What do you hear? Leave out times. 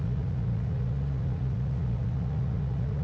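Steady low drone of a 1998 Damon Intruder motorhome cruising at highway speed, heard inside the cab: engine and road noise together, even throughout, from an engine the owner says runs better than it ever has.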